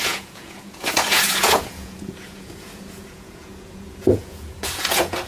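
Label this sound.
paper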